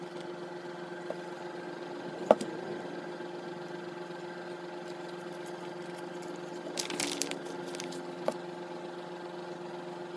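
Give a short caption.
Scattered soft clicks and crinkles of vinyl decal skins being peeled off their backing sheet and pressed onto a drone battery, over a steady low hum.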